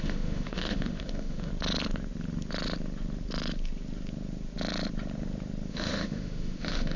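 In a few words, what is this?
cat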